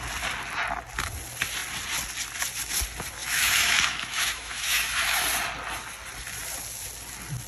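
A soap-soaked kitchen sponge being squeezed and wrung by gloved hands in pink sudsy water: wet squelching and crackling foam in several squeezes, the loudest about halfway through.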